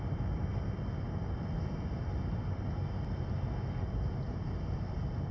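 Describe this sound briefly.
Pilot boat's engines running with a steady deep drone as it pulls away under power.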